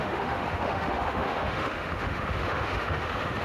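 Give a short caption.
A bus travelling at highway speed, heard from an open side window: a steady rush of wind and road noise over the engine's low drone.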